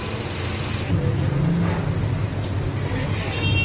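Busy street noise of running engines and traffic, with a low engine tone swelling about a second in. A brief high-pitched tone sounds near the end.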